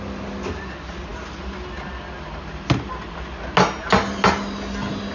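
Syrup bottles knocking against a counter and each other as they are handled: one sharp knock about two and a half seconds in, then three more in quick succession, over a steady low hum.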